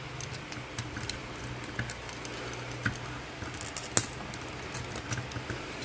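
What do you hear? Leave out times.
Small plastic clicks and taps from the joints and parts of a plastic transforming robot figure being worked by hand.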